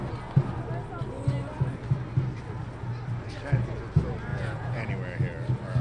Women's March, Mayfair, London, UK - Women's Rights are Human Rights
This is the sound of the crowd from one listening place within the Woman's March 21st January, 2017. Recorded with binaural microphones. You can hear helicopters, drums, chat, chants, and me admitting that though I don't like crowds sometimes you have to brave them anyway.